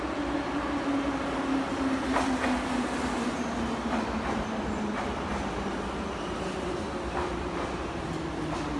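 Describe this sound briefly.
Em-series (81-501/502/503) metro train arriving and braking to a stop. A steady whine falls in pitch as it slows, over a loud rumble, with a few wheel clicks over rail joints.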